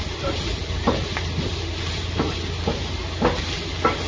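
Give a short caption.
Diced beef salami, onion and bell pepper sizzling in oil in a nonstick frying pan, with a wooden spatula stirring and tapping against the pan in irregular clicks.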